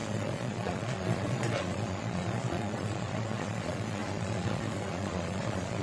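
Chicken frying on a flat-top griddle and being moved with a metal spatula, over a steady low mechanical hum.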